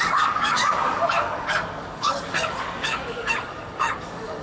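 Small dogs yapping, a rapid run of short, sharp yips about three a second, some overlapping.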